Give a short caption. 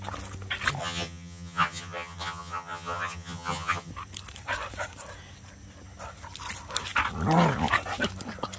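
Several dogs play-fighting at close range, scuffling and growling.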